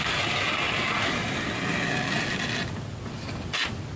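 The VG10 blade of a Boker Exskelibur folding knife slicing through a newspaper page: a faint, hardly audible papery hiss for nearly three seconds, then a brief sharp rustle of paper near the end. The quiet, clean slice is the sign of a freshly touched-up, very sharp edge.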